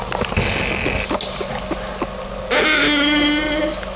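A baby's steady, held vocal hum lasting just over a second near the end, after a few light clicks of a plastic spoon against the bowl.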